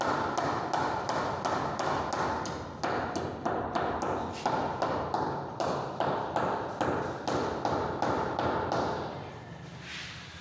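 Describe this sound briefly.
Rubber mallet tapping a granite stair tread again and again to bed it into the mortar.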